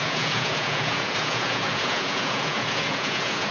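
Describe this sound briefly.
H0-scale model train running on the layout's track: a steady rolling hiss with a low hum beneath and faint ticks.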